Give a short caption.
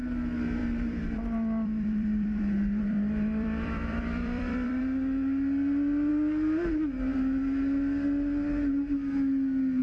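Honda CB1000R's inline-four engine running under way, its note rising and falling smoothly with the throttle, with several brief sharp breaks in pitch at gear changes. Low wind rumble on the microphone underneath.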